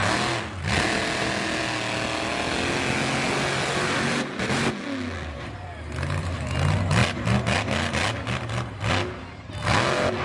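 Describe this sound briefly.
Monster truck engine revving hard.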